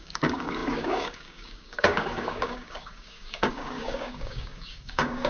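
Water sloshing and splashing in a metal pot as a ladle stirs and scoops rice from the cooking water. Four swishes come at an even pace, about one every second and a half.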